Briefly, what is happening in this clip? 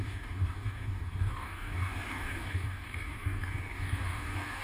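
Wind buffeting an action camera's microphone while skiing downhill, a steady low rumble, with the hiss and scrape of skis on packed snow swelling at intervals through the turns.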